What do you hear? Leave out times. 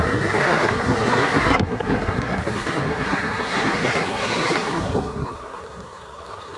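Indian Railways express passenger train approaching and passing at speed.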